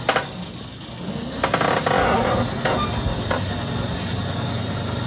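Homemade mini electric truck creeping along in reverse: loose metal parts clink and rattle, with a few sharp clicks, over a low steady hum from its electric drive, which is running on a 48-volt system boosted to about 60 volts.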